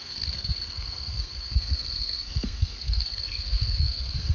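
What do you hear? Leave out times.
Insects trilling in a steady high drone that pulses in places, with a few brief bird chirps. Low rumbling bumps come and go.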